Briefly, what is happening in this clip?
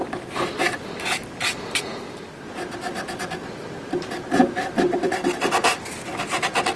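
A chisel paring and scraping a small wooden veneer patch flush, in scattered separate strokes.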